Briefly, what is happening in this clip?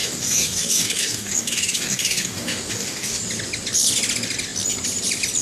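A swarm of ruby-throated hummingbirds at a feeder.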